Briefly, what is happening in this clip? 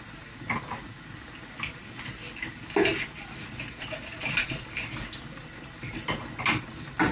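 A pot of turnip soup simmering, with irregular bubbling pops and clicks over a faint steady hiss.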